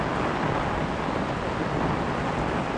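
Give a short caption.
Heavy rain falling steadily, a dense even hiss of downpour on the ground and surfaces.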